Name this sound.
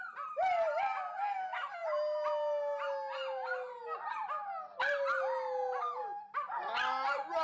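dog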